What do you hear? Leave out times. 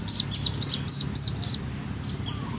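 A duckling dangling on a fishing line as live bait gives high, shrill distress peeps.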